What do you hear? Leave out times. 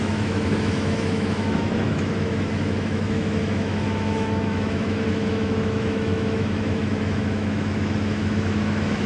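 Case compact track loader running hard, driving a Kubota SC4072 hydraulic rotary brush cutter through tall grass and brush.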